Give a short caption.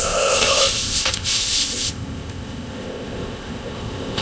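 Hiss with a couple of small clicks as a plug tool is forced into a puncture in a motorcycle's rear tyre.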